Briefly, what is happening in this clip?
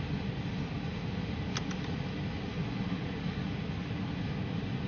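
Freight train cars rolling past a grade crossing: a steady rumble and clatter of steel wheels on the rails.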